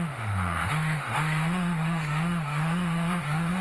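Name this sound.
RC car engine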